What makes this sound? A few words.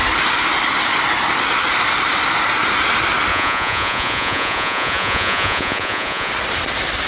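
car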